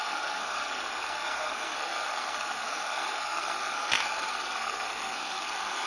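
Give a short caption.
Wire stripping and crimping machine running with a steady mechanical hum, with a few faint clicks.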